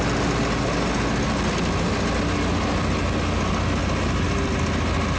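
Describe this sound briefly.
Heavy farm machinery running steadily: a Case 435 skid steer's diesel engine and a belt conveyor loading silage into a trailer, a constant low engine drone.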